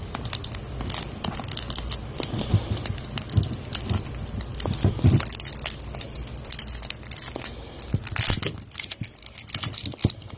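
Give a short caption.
Clear plastic shrink wrap being torn and peeled off a stack of trading cards: crinkling and crackling.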